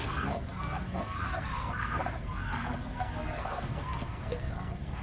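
Chickens clucking on and off, with a rustle of guava-tree leaves as fruit is picked.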